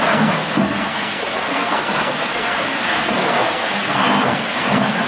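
Steady rush of running water in a polar bear enclosure's pool, with the voices of onlookers chattering over it now and then.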